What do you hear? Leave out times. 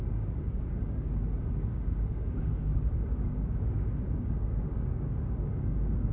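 Road noise heard from inside a moving car: a steady low rumble of tyres and engine.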